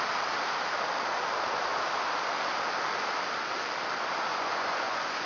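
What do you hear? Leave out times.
Wind rushing over the onboard camera of a model aircraft in flight: a steady hiss that swells and eases a little as the plane turns.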